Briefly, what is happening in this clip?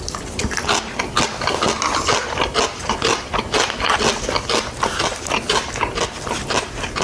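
A person chewing and biting mouthfuls of food close to the microphone: a steady run of quick wet clicks and smacks.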